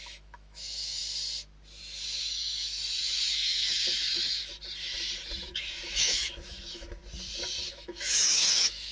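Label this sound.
barn owl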